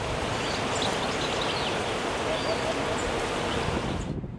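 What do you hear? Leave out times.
Outdoor ambience: steady wind noise on the microphone with low buffeting and rustling.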